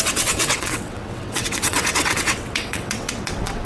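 A whole nutmeg being grated in quick scraping strokes, about eight a second. The scraping pauses about a second in, resumes, then thins to a few separate scrapes near the end.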